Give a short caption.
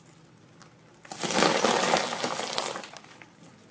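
A car tyre rolling over and crushing paintballs and plastic containers.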